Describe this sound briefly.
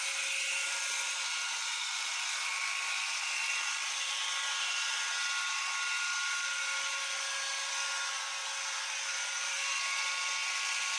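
Electric horse clippers running steadily with a high whine as they clip a pony's coat around the head and neck.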